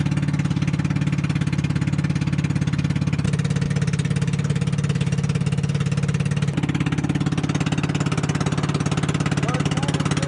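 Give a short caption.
Inboard engine of a small motorized outrigger boat (bangka) running steadily underway, a fast, even chugging pulse.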